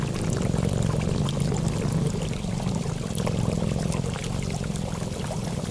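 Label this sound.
running water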